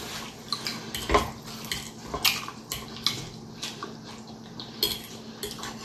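Close-up eating sounds from a plate of fried chicken: scattered crunchy bites and chewing, with a metal fork clicking against a plate.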